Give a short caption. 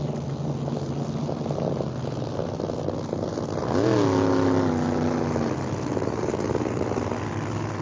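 Racing hydroplane engines running at high speed as the boats pass over the water.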